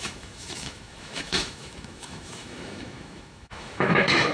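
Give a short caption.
Shortbread dough being kneaded and pressed by hand in a ceramic bowl: soft squashing and light taps.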